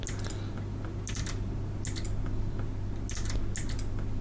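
Computer keyboard keys clicking in about five short, quick clusters, over a faint steady low hum.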